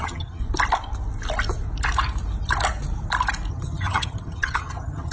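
Water splashing and dripping in a shallow sink bath as a hand rubs a baby macaque's feet: short, irregular wet clicks about two or three a second, over a steady low hum.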